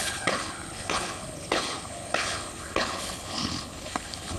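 A steady run of sharp knocks, a little under two a second, with the last one weaker and further apart near the end.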